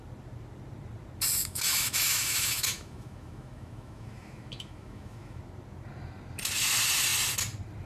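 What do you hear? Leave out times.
Airsoft gas hissing into the fill valve of a VFC gas blowback rifle magazine as a can's nozzle is pressed on, in three bursts: a short one, a longer broken one.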